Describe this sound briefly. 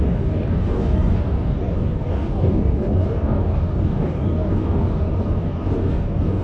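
New York City subway D train running at speed across a steel truss bridge, heard from inside the car: a loud, steady rumble of wheels on the track with a faint steady whine above it.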